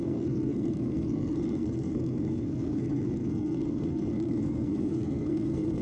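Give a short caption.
Steady roar of a twin-engine jet airliner's engines and rushing air, heard inside the passenger cabin as it climbs out after take-off, with a faint steady high whine over it.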